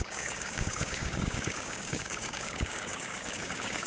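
A steady rushing hiss, like running or sprayed water, with scattered clicks and knocks of plastic chainsaw housing parts being handled; the sharpest click comes near three seconds in.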